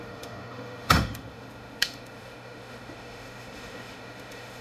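Door of a COMFEE toaster oven air fryer pulled open: a knock with a low thump about a second in, then a sharp click about a second later, over the steady hum of the running oven.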